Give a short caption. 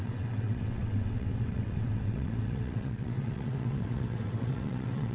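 Road and engine noise inside a moving car's cabin.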